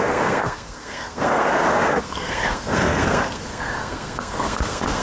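A person blowing three times on a hot spoonful of food to cool it, each a short breathy puff, followed by a few faint clicks near the end.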